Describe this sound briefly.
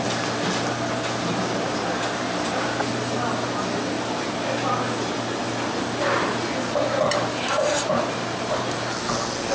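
Speech in short bursts over a steady low hum.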